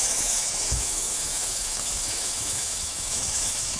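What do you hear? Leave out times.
Chicken breasts sizzling in a skillet, a steady high hiss, with a few soft knocks from lemons being rolled by hand on a wooden cutting board.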